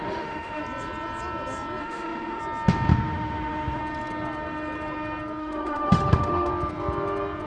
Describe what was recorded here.
Fronleichnamsprozession der Rheinschiffe, Mülheimer Brücke, Köln, 22.Mai.2008, 11:30, Die Schiffe treiben stop & go stromabwärts, mit dem Heck voran, Bug gegen die Strömung. Gebete, Gesänge, Geschütze...